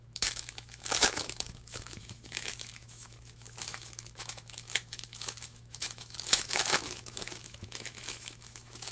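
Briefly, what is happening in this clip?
Foil trading-card packs (2017 Donruss Elite Football) crinkled and torn open by hand: irregular rustling with several louder, sharp rips.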